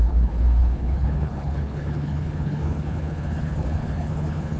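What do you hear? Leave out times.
A Network Rail multi-purpose vehicle working as a rail head treatment train runs past, its diesel engine and wheels on the rails loudest as it goes by. After a cut, a Class 175 diesel multiple unit's engine idles with a steady low hum.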